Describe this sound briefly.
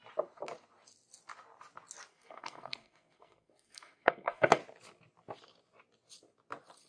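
Clear plastic and card toy packaging being handled, pried open and torn.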